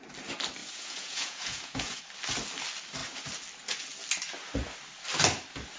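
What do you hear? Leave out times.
Plastic wrap crinkling and rustling as it is peeled off a long cardboard box, in irregular crackles.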